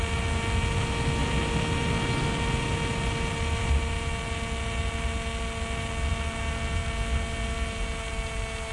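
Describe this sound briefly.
Multiplex Easy Star's electric motor and propeller whining steadily in flight, heard from a camera on the plane, with wind buffeting the microphone.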